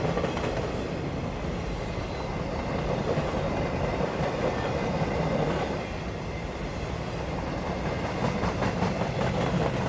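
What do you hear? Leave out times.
A long string of empty Railbox boxcars rolling past, a steady rumble and rattle of steel wheels on the rails that swells and eases slightly as the cars go by.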